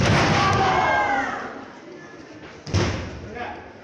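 A wrestler's body slammed onto the ring mat: a loud thud just after the start, followed by spectators' shouts. A second, sharper thud comes about three seconds in.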